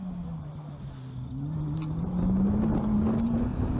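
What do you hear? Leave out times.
Rally car engine across the field, its pitch rising and falling again and again as it revs through the gears.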